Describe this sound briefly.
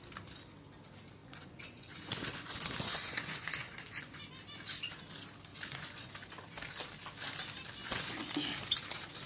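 Java sparrows flapping their wings in a wire cage, panicked as a hand reaches in to catch one, in irregular bursts of wingbeats.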